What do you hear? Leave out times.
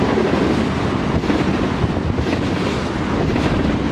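Railroad tank cars of a freight train rolling past at close range: steady wheel-on-rail noise with repeated clacks of the wheels.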